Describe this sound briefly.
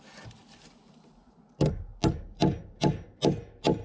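Claw hammer tapping a small nail through a hiking-stick medallion into a wooden walking stick.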